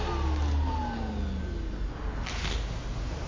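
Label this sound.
motor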